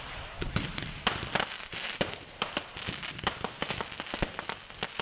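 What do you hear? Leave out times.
Fireworks going off: a dense, continuous run of crackling pops and sharp bangs from bursting shells.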